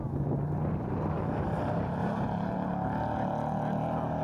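Autocross race vehicle's engine running hard, its pitch climbing somewhat in the second half.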